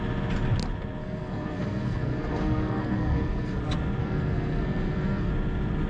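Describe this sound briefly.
Volvo EC60E mini excavator's diesel engine running steadily, heard from inside the cab as a low rumble with a steady hum of tones.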